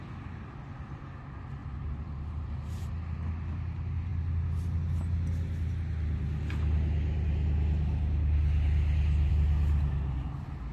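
Low engine hum of a passing motor vehicle, building over several seconds, then dropping away near the end.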